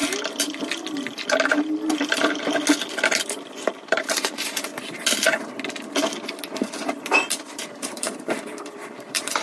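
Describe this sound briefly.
Lego bricks being handled and pressed together on a wooden table: faint, irregular small plastic clicks and rattles as pieces are picked up and snapped onto the model.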